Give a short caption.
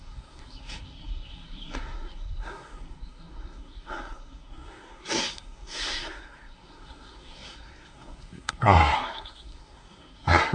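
Footsteps on a dry, dusty dirt path, irregular and soft.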